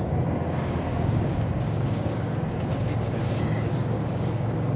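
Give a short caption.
Scania L94UB bus heard from inside the saloon, its engine pulling and ZF automatic gearbox whining with a pitch that climbs as the bus accelerates. The pitch falls and the sound eases off as it slows later on.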